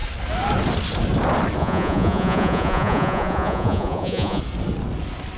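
Wind buffeting the microphone: a heavy, rough low rumble that rises and falls.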